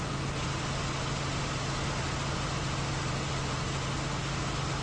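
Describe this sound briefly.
Steady, loud cabin noise of a helicopter in flight: the engine and main rotor droning with a strong low hum.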